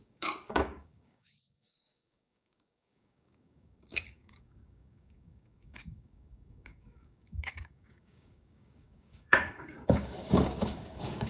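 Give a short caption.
An egg being cracked by hand over a plastic microwave egg poacher tray: scattered sharp taps and clicks of the shell.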